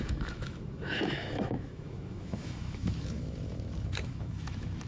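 Hard knocks and clatter of fishing gear handled aboard a plastic kayak, loudest about a second in, with a single sharp click near the end, over a steady low rumble.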